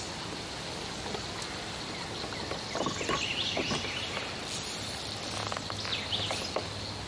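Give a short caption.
Insects droning in a steady high buzz, with birds calling in short repeated phrases.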